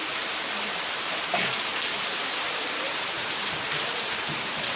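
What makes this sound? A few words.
rain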